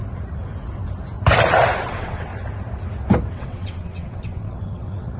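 A single shotgun shot at a thrown clay target about a second in, with a short echo, followed about two seconds later by a fainter sharp click.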